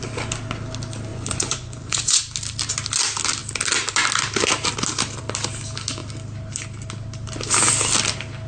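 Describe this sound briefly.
Clear plastic sleeve crinkling and rustling as a card calendar is slid out of it and handled. The crackles come in irregular clusters.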